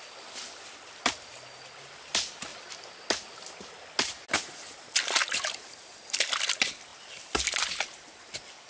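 Sharp wooden knocks about once a second, then splashing and scraping as a blade chops into a muddy stream bank in shallow water.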